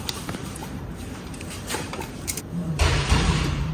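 A few light clicks and knocks, then a motor starts shortly before three seconds in and runs with a steady low hum and a louder rushing noise.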